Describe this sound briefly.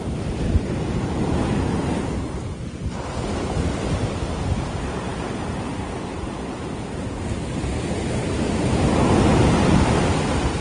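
Ocean shore break.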